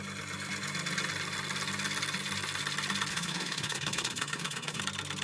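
Gouge cutting a spinning birch blank on a wood lathe: a steady, rough hiss of shavings being peeled off the wood.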